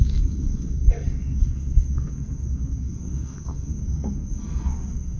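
Steady high-pitched chorus of insects, with a low rumble and a few soft knocks under it.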